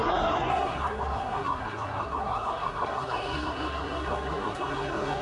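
Ambulance siren on a fast yelp, its pitch sweeping up and down about three times a second, starting about a second in and stopping just before the end.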